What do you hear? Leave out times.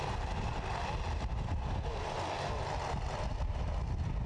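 Supercharged drag-race engines idling loudly and steadily at the starting line; neither car launches.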